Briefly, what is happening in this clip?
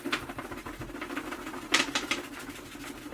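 Dry sand sliding off a sheet of paper into a glass tank.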